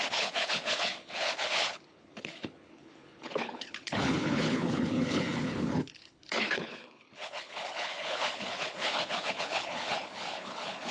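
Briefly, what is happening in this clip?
A bare hand rubbing and sweeping over a canvas coated in rough, crusted dry paint.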